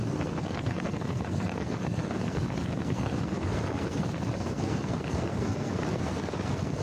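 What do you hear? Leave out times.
Motorcycle engine pulling away and accelerating.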